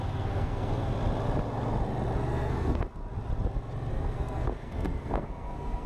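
Yamaha FZ-07's parallel-twin engine running, a steady low drone that changes abruptly about two and a half seconds in and continues weaker.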